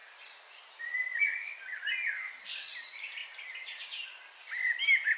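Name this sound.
bird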